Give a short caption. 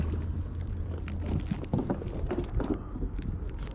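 Wind rumbling on the microphone, with fabric rubbing and scattered knocks as the camera is handled against clothing.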